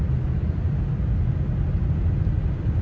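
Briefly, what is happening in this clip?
Car cabin rumble of road and engine noise while driving on a snow-covered road.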